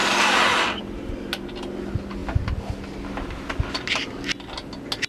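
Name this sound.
electric drill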